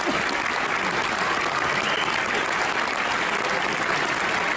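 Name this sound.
applause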